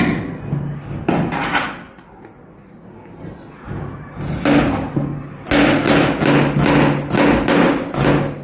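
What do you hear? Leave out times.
Kitchen knife chopping vegetables on a plastic cutting board.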